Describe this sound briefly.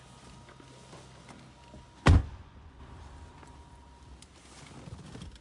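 Car doors being shut: three loud thuds.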